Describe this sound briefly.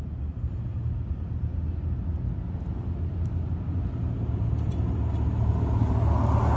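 A motor vehicle running with a steady low hum.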